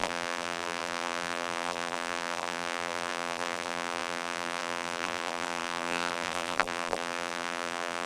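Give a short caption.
Steady rush of a shallow creek flowing over rocks, with a few sharp clicks.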